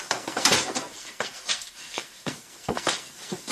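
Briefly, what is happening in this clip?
A quick, irregular jumble of knocks, thumps and rustling from a person hurrying about and handling household objects.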